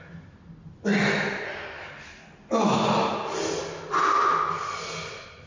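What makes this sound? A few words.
breathing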